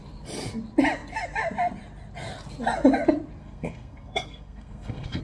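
A person laughing in two short bursts of quick pulses, with a couple of light clicks after them.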